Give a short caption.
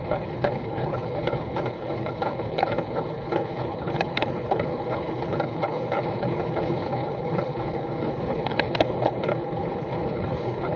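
Steady mechanical whirr and rattle of a bicycle rolling along a tarmac road.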